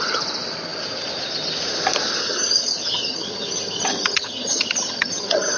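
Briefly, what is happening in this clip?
Captive finches chirping and twittering almost continuously over a thin steady high tone, with scattered clicks and knocks from the wooden nest box and wire cage being handled.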